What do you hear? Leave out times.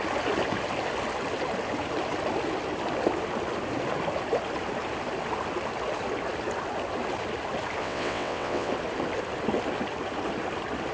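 Small creek running steadily over stones in a shallow riffle, a constant rushing of water.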